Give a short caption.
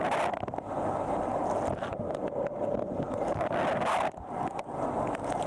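Fisher & Paykel Nautilus dishwasher mid-wash, heard from inside the tub through a waterproof camera's housing: a loud, continuous rush of water jets pelting the camera, with rapid irregular knocks from the spray.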